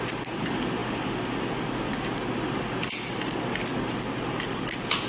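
Plastic clicks of a 3x3 Rubik's cube being turned one-handed: scattered sharp clicks, the loudest about three seconds in and a quick cluster near the end, over a faint steady hum.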